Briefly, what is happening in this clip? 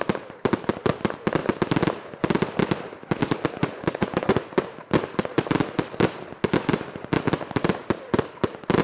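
1.4G salute firework cake firing a rapid, unbroken barrage of loud bangs.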